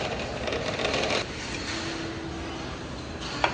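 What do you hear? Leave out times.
Busy cafeteria background noise, a steady din of a large room with people in it.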